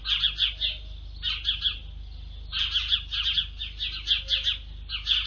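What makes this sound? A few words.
songbird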